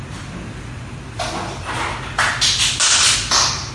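Off-camera handling noise: a few short rustles, starting about one and a half seconds in, the loudest about three seconds in.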